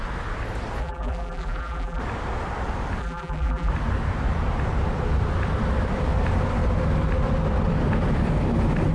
Gitschiner Staße/ Lindenstraße, Berlin, Deutschland - everyday life along gitschner street
the audible pedestrian traffic light signal beat keeps the space under the subway in the crossing area together.